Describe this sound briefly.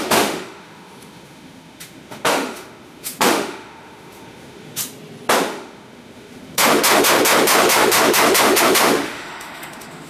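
Handgun shots echoing in an indoor firing range.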